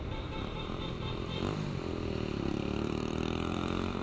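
Motorcycle engine under way, pulling harder from about halfway as the bike speeds up, with its pitch climbing steadily, over steady road and wind noise.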